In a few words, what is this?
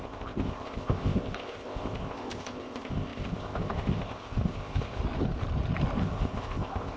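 wind noise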